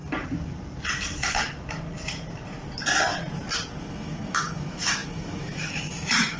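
Scissors snipping through a flattened cardboard toilet-paper roll, cutting it into strips. About a dozen short, irregularly spaced snips, the loudest near the end.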